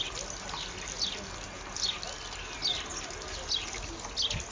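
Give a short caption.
Sparrows chirping at a winter feeder.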